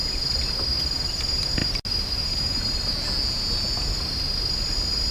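Insects chirring in a steady high-pitched chorus, with a second, higher trill coming and going in short spells over it. The sound cuts out for an instant about two seconds in.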